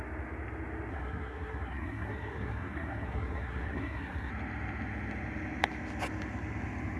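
Distant diesel locomotives of an approaching freight train, a Canadian Pacific unit leading: a low, steady engine rumble that slowly grows louder. Two short clicks come near the end.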